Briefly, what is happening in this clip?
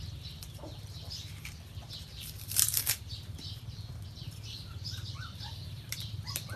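Small wood fire in a bucket stove crackling, with sharp pops now and then and a few louder snaps.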